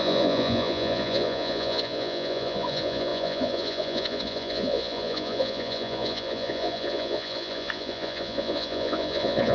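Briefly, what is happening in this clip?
Underwater.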